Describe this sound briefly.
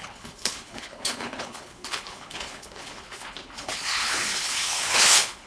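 Wrapping paper rustling and crinkling as gifts are wrapped by hand.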